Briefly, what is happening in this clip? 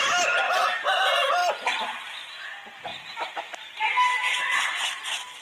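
Aseel rooster crowing.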